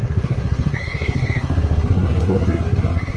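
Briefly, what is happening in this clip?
Motorcycle engine running at low road speed.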